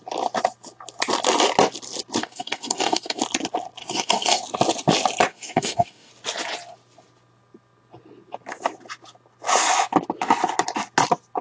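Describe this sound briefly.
Clear plastic shrink wrap being torn off a sealed trading-card box and crinkled in the hand, a dense crackling with sharp snaps.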